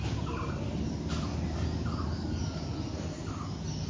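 Background animal chirping: short chirps repeating about every half to three quarters of a second, with higher chirps above them, over a low steady hum; one sharp click about a second in.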